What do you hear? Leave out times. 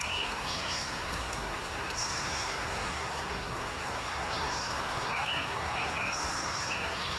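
Garden birds chirping on and off over steady outdoor background noise.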